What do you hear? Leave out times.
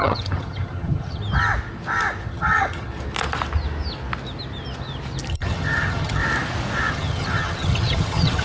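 Domestic hens clucking in two short runs of three or four calls, with small birds chirping throughout.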